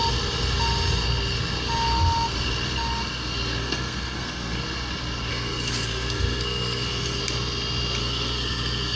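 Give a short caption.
Bobcat E35 mini excavator's diesel engine running steadily under load while the bucket and thumb dig out and pull up a pine stump.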